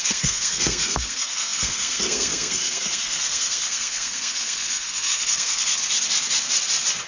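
Fine-grit 3M sanding sponge rubbed by hand over dried joint compound on drywall in quick back-and-forth strokes, a steady scratchy hiss, with a few soft knocks in the first second or so. It is feathering down the slight hard edge where the compound meets the existing wall.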